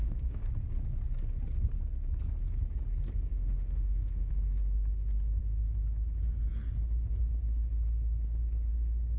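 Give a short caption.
Off-road jeep's engine running steadily under a low rumble, heard from inside the cabin, with the body knocking and rattling repeatedly as it drives over a rough, muddy track.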